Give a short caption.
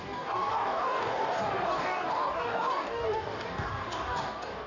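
Basketball play on a hardwood court.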